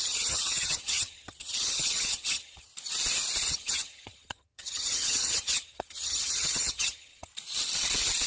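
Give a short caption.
Handheld circular saw cutting shallow cross cuts into stacked teak boards.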